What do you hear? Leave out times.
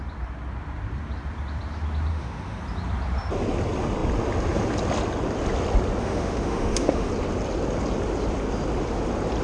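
River water running steadily.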